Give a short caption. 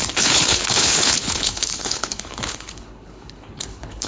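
Thin plastic produce bags crinkling in several bursts as groceries are picked up and handled, with a few light knocks of items being set down.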